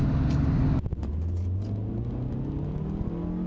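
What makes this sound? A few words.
car engine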